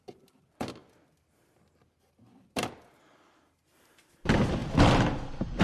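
Plastic clips on a CFMOTO ATV's plastic body panel being pried loose with a screwdriver: a few separate sharp clicks and knocks over the first three seconds. About four and a half seconds in comes a louder, longer stretch of plastic scraping and rattling as the panel is worked free.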